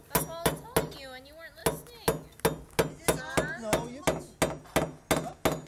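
Hammer driving nails through steel joist hangers into wooden deck framing: a steady run of sharp strikes, about three a second, each with a short metallic ring.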